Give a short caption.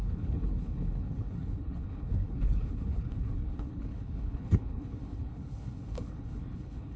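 Car road noise heard from inside the cabin while driving: a steady low rumble of engine and tyres that swells and eases a little at times.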